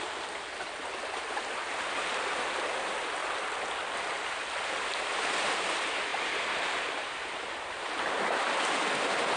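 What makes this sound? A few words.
waves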